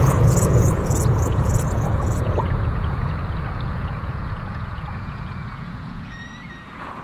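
Nature soundscape: a wash of running water fading steadily. Insects chirp in a steady pulse of about four a second that stops about two seconds in. Faint bird calls come near the end.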